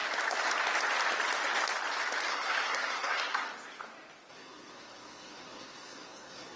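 Audience applause that fades out about four seconds in. Near the end come two brief bursts of noise, the first louder.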